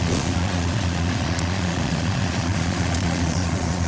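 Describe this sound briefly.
A vehicle engine running steadily at idle, a continuous low rumble.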